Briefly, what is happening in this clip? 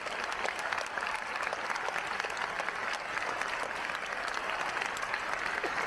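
A large stadium crowd applauding steadily: a dense, even patter of many hands clapping.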